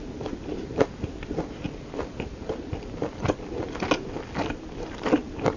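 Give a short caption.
Close-miked chewing of pork belly gimbap with lettuce and pickled radish: a steady run of wet, crisp crunches and mouth clicks.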